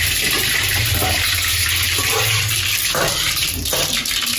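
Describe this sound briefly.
Hot sesame-oil tempering of mustard seeds sizzling as it is poured from a kadai over chopped raw mango for pickle. A spatula scrapes and knocks against the pan.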